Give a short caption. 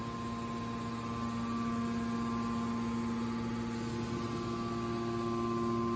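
Electric motor and hydraulic pump of a scrap metal baler's power unit running with a steady hum, several held tones over a noisy mechanical drone.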